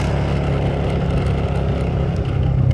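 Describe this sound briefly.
Motorcycle engine running steadily while riding, with road and wind noise.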